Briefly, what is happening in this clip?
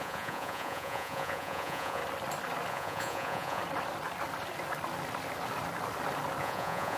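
Thin potato slices deep-frying in hot oil in a steel pot.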